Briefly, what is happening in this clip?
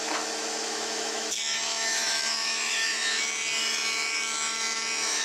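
Wood jointer running.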